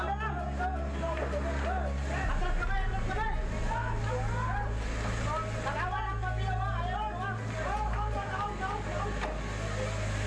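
Several people shouting and calling out over one another, with a steady low engine drone underneath that shifts pitch about two and a half seconds in.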